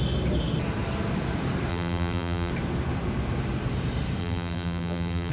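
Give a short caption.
Steady street traffic noise with several short vehicle horn honks.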